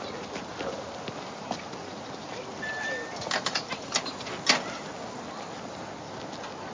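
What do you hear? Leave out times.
Metal garden gate being shut and latched: a short squeak.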